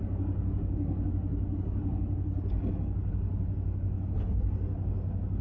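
A car driving at a steady speed: an even, low rumble of engine and tyres on the road.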